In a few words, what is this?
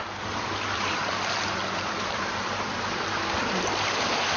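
water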